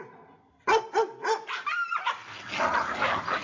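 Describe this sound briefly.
Dogs barking in quick runs of short, loud barks. A long middle stretch is denser, with overlapping barks and yaps.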